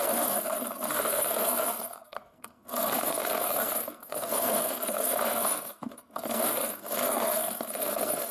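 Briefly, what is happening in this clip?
Fired .308 brass cartridge cases rattling and jingling in a strainer as it is shaken to sift off the tumbling media. A few scattered clinks first.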